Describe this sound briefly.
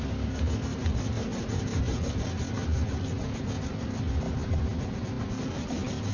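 Crayon rubbing back and forth on paper as a drawing is coloured in: a faint, continuous scratchy rubbing.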